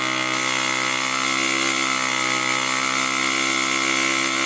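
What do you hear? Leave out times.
Honda CT110 postie bike's small single-cylinder four-stroke engine held at high revs through a long, steady burnout, the rear knobby tyre spinning on concrete. The pitch wavers a little but stays high.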